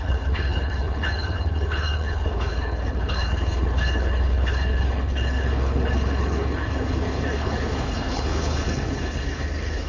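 MBTA diesel locomotives led by MPI HSP46 No. 2031 running past close by with a heavy low engine rumble. A locomotive bell rings steadily at about one and a half strikes a second until about five and a half seconds in.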